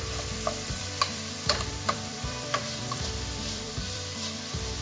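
Wooden spoon stirring diced pork and vegetables frying in a large aluminium pot, with sizzling and the spoon knocking and scraping against the pot about twice a second.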